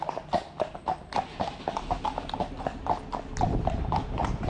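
Horses' hooves clip-clopping on a tarmac road: a steady run of sharp hoof strikes, several a second.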